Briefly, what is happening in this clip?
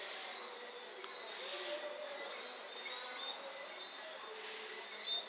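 Crickets chirring: a steady, high-pitched trill.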